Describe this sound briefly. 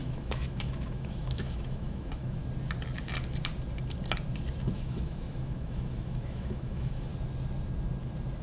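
A steady low room hum runs throughout, with scattered small clicks and scratches of a craft knife cutting through cardstock on a cutting mat.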